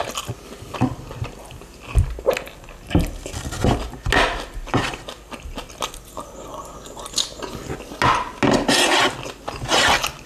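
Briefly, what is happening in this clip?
Close-up eating sounds of instant noodles in chili oil: irregular slurping and chewing, with scattered small clicks and knocks from wooden utensils in the metal tray.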